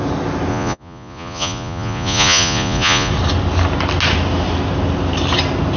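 A few short, sharp clicks and knocks from handling a foil sauce pouch and a pan on the stove, over a steady low hum.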